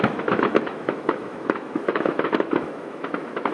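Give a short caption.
Fireworks display: a dense, continuous crackling of bursting shells, with a few sharper bangs standing out through it.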